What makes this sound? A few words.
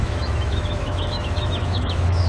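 songbird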